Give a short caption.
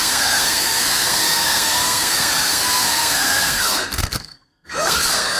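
A 3.5-inch cinewhoop drone's motors and propellers whining, the pitch wavering with the throttle.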